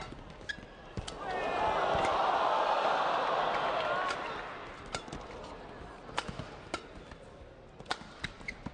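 Badminton rally: sharp racket hits on the shuttlecock, coming thick and fast in the second half, with short squeaks of court shoes near the start. An arena crowd murmurs for a few seconds early on.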